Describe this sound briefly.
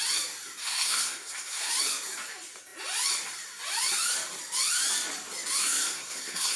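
Kyosho Mini-Z RC car's small electric motor whining through its gears, the pitch sweeping up again and again in short bursts as the car is throttled out of corners and along the short straights.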